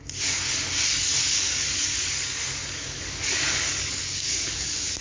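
A steady hiss of noise that starts abruptly just after the start and carries on unbroken.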